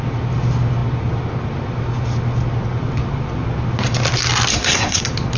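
A faint steady low hum, then from about four seconds in, the crinkling of a booster pack's foil wrapper being handled and torn open.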